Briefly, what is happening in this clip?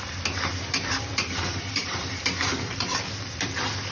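Metal spatula stirring and scraping chicken in thick masala gravy in a wide metal pan.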